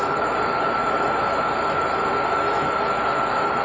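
Steady hiss with a thin constant whine, and a few light clinks of a metal spoon and fork against a ceramic plate as food is cut, the first just after the start.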